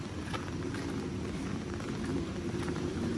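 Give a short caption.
A motor vehicle's engine running close by.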